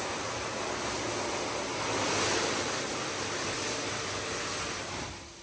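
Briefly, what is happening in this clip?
Water spraying onto a car in an Istobal M9+ rollover car wash during its wash cycle with wheel cleaning, side high-pressure and underbody wash: a loud, steady rush of spray.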